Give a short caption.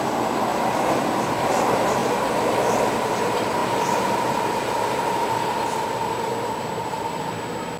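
SMRT MRT train running past on an elevated viaduct.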